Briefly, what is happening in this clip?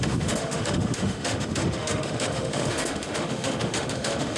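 Small antique stationary gas engines running, a steady low chugging under a rapid, uneven clatter of sharp mechanical clicks.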